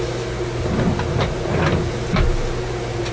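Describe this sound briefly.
Steady electrical hum from a mains-powered antique vacuum tube radio under test.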